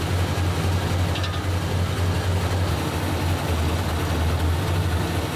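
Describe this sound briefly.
Mack NR logging truck's diesel engine running, driving its PTO winches.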